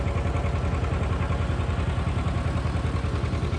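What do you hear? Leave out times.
John Deere 630 two-cylinder tractor engine running steadily as the tractor drives, with a rapid, even exhaust beat.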